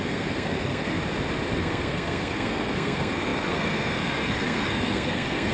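Surf washing over a rocky shoreline with wind buffeting the microphone: a steady wash of noise.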